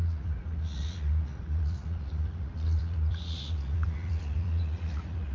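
Wind buffeting the microphone in an uneven low rumble, with a few faint bird chirps and soft hissy rustles over it.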